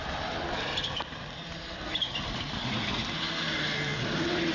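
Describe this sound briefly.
Rally car engine at full throttle on a dirt stage, its pitch climbing and dropping in steps through gear changes. It is heard over several passes.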